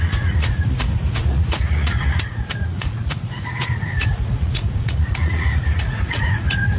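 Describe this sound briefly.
Grass and weeds being pulled and cut by hand close to the microphone.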